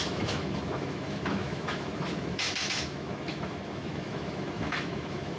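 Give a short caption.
Indesit IDC8T3 condenser tumble dryer running: the steady hum and rumble of its motor and turning drum, with scattered clicks and knocks.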